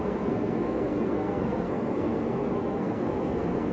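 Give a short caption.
Steady low rumbling background noise, even and unchanging.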